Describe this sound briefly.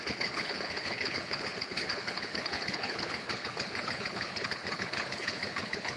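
Vintage stationary engines running steadily, with a fast, even knocking beat.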